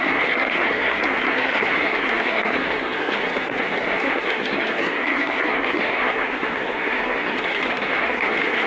Sirutėnai, Lithuania, in ants nest
Hydrophone in the ants nest